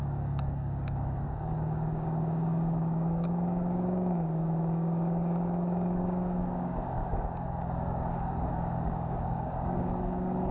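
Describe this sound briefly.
Lexus IS F's 5.0-litre V8 heard at the tailpipes through an X-Force cat-back exhaust while driving, over road and wind rush.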